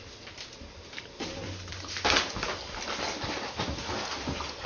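Cats moving right by the microphone: breathy sniffing and fur rustles, with a short, loud breathy burst about two seconds in.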